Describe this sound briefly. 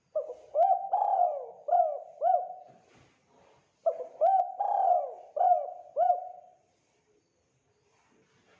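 Spotted dove cooing: four phrases of several short coos each, separated by brief pauses.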